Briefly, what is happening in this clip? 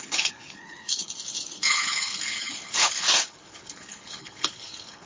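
Dry cat-food kibble rattling in a small plastic cup and shaken out onto a plate and bare concrete, with scattered clicks of pieces landing.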